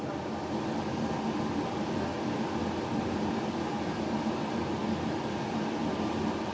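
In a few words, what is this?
ventilation fan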